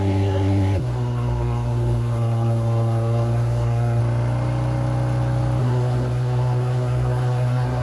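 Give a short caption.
A boat's motor running steadily, heard from aboard.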